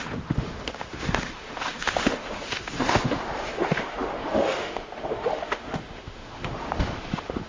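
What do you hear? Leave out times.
Stream water sloshing and splashing irregularly, with many short splashes, as the water is stirred up close by.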